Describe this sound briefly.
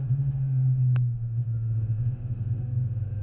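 Renault Clio 182's 2.0-litre four-cylinder engine running at fairly steady revs on track, heard from inside the cabin.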